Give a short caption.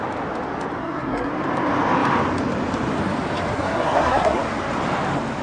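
Road traffic and a car engine running.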